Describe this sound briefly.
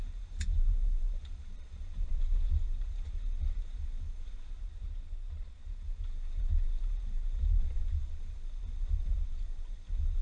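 Wind buffeting the boat-mounted camera's microphone: a low rumble that rises and falls in gusts.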